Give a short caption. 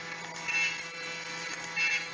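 Nova Galaxi DVR wood lathe running with a steady hum and a high whine while a bowl gouge cuts the spinning silver maple burl and epoxy resin blank, shavings hissing off the tool with scattered ticks.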